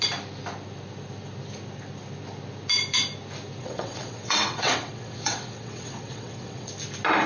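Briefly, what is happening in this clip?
A metal serving spoon clinks and scrapes against a pan and a ceramic plate as chicken and potato stew is dished out, in a dozen or so short, irregular clinks.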